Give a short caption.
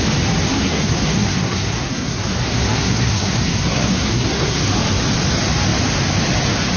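Large waterfall: a loud, steady rush of falling water.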